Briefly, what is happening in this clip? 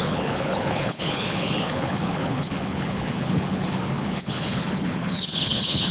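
Birds chirping in a looped nature-sound track.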